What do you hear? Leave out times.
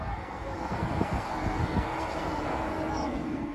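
ScotRail Class 170 Turbostar diesel multiple unit passing close by.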